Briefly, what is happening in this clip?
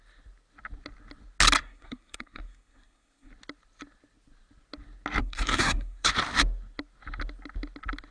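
Airsoft M870 pump-action shotgun being fired and cycled.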